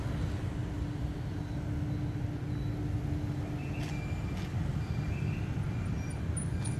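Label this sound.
road traffic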